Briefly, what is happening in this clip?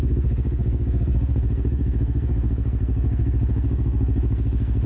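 Kawasaki Ninja 400 parallel-twin engine running through an Akrapovic full-system exhaust while riding.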